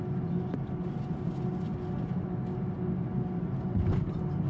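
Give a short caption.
Airbus A330-300's Rolls-Royce Trent 700 engines heard from inside the cabin, running at low power as the jet begins to taxi.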